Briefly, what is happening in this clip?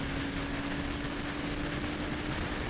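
2005 Yamaha R6's inline-four engine running at freeway cruising speed: a steady hum that creeps slightly up in pitch, under heavy wind noise.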